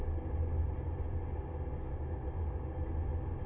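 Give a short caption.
Pellenc Optimum 890 grape harvester heard from inside its cab: the engine and machinery run with a steady drone.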